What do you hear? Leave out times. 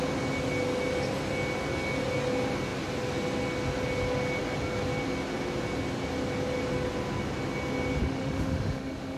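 Steady industrial drone of a thermal power plant's machinery.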